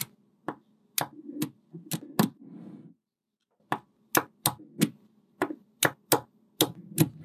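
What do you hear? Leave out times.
Small magnetic balls clicking and snapping together by hand, in quick clusters of sharp clicks as strips and walls of them are laid and joined.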